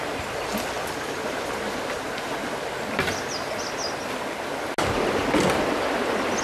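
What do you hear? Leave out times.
Steady rush of a flowing river.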